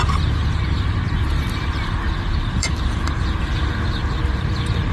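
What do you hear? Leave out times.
A metal spoon clicks against a plastic bowl of meatballs.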